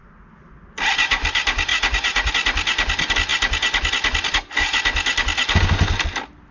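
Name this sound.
motorcycle engine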